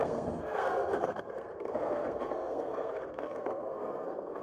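Skateboard wheels rolling over coarse asphalt: a steady gritty rolling noise.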